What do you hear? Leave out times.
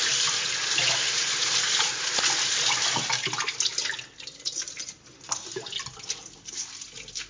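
Kitchen water noise while noodles are cooked and rinsed.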